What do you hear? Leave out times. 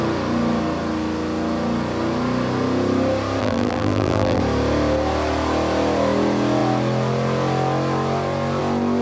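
Big-block Chevrolet V8 of about 477 cubic inches, with a 268/272 split-duration camshaft, running a wide-open-throttle dyno pull. The engine note climbs steadily in pitch as it sweeps up to about 7,000 rpm.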